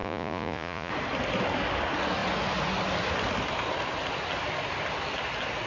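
O gauge model passenger cars rolling past on three-rail track, a steady rushing noise of wheels on rail.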